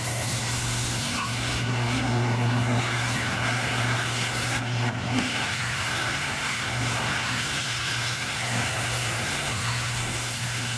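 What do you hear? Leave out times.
American Vacuum Company industrial vacuum running steadily, a low motor hum under a strong rush of air through the hose, as a flat nozzle is worked over a surface to pick up Portland cement dust. The airflow dips briefly a few times as the nozzle moves.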